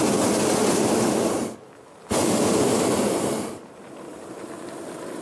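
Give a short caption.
Hot-air balloon propane burner firing in loud blasts that start and stop abruptly.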